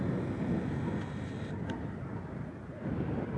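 Wind buffeting the microphone: an uneven low rumble, with a faint high hiss that cuts off abruptly about one and a half seconds in.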